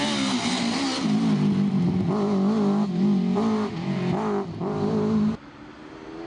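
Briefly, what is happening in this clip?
Suzuki Swift rally car's engine driven hard, revs climbing and dropping again and again through gear changes and lifts off the throttle.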